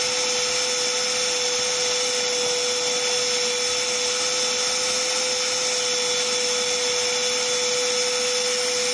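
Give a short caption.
Hoover Whole House Rewind vacuum running steadily, drawing air through its hose and crevice tool on a rug. The sound is a steady, unchanging whine over a loud rush of air.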